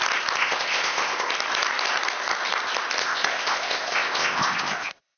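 Audience applauding: dense, steady clapping that cuts off abruptly about four and a half seconds in.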